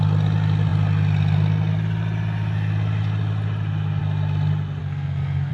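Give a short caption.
John Deere 5045D tractor's diesel engine running steadily while pulling a trolley loaded with sand through loose sand.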